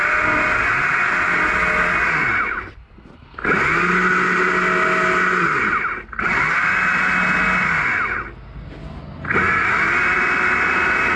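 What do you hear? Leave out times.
Stihl MSA 200 C battery chainsaw running in long bursts as it cuts shallow swooping grooves into a small green log.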